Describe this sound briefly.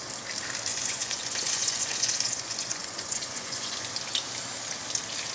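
Flour-dredged fish pieces sizzling and crackling in hot oil in a frying pan, being lightly pan-fried.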